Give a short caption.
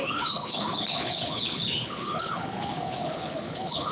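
Birds singing and calling.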